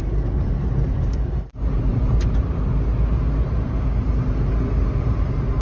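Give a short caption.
Steady low road and engine rumble heard from inside a car cruising at highway speed.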